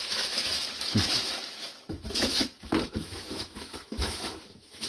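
Packaging crinkling and rustling as it is handled, with a few short knocks scattered through it.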